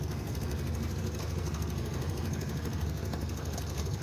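Motor-driven sugarcane crusher running steadily with a fast, even rattling chug from its drive and steel rollers as cane stalks are fed through and pressed.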